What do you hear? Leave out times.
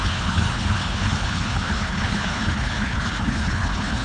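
Approaching Norfolk Southern diesel locomotive, a steady low rumble, sounding its multi-chime air horn in two long blasts.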